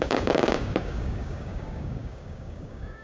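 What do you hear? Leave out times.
No. 7 (7-gō, about 21 cm) aerial firework shells being launched and bursting.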